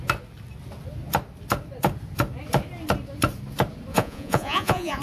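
Cleaver chopping crispy roast pork belly on a round wooden chopping block: one chop, then from just over a second in a steady run of chops, about three a second.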